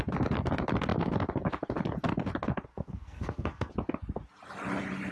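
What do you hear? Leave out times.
Rapid irregular crackling and buffeting on the microphone of a phone filming from a moving car, over steady road noise.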